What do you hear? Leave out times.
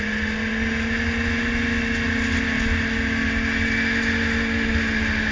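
Yamaha snowmobile engine running steadily while riding.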